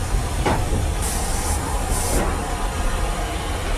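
Southern Railway Q1 0-6-0 goods steam locomotive moving slowly, with a steady rumble and two short, high hisses of steam escaping around the cylinders, about a second in and again about a second later. A couple of faint knocks come near the start.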